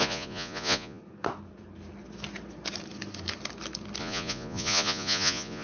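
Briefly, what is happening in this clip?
Crinkling and tearing of trading-card pack wrappers, with cards being handled.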